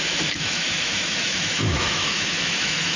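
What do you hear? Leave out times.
Steady hiss, with a few faint clicks and scrapes from a threaded brake-piston wind-back tool being turned to push a rear caliper piston back.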